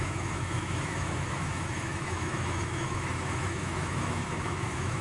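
Twin turboprop engines and propellers of an ATR 72-500 running steadily, heard inside the cabin as an even drone with a low hum underneath.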